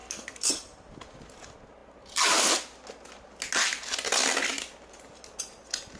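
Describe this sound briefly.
Packing tape being pulled off the roll and pressed onto a cardboard box.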